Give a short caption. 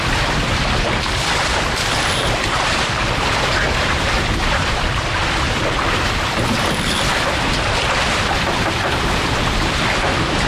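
Wind buffeting the microphone over the steady rush and splash of water along the hulls of a Paper Tiger catamaran under sail.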